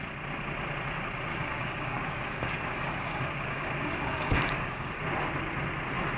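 Steady rumble of an idling vehicle engine, with a single sharp bang a little over halfway through, followed by a smaller knock.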